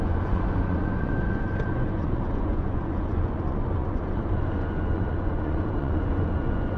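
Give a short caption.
Steady road and engine rumble heard inside a moving car.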